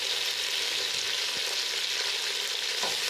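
Chopped greens (spinach, fenugreek, dill and coriander) frying in hot oil in an aluminium pot, giving a steady sizzling hiss. Near the end a wooden spatula stirs them, adding a few short scraping strokes against the pot.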